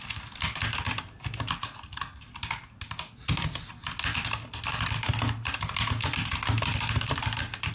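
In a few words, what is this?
mechanical keyboard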